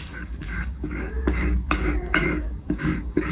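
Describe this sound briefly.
A knife blade scraping and pressing a sawdust-and-white-glue filler into cracks in carved wood.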